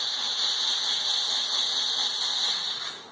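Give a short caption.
Electric mixer grinder blending buttermilk with mint and coriander leaves in its tall jar. A few knocks come as the jar is set on the base.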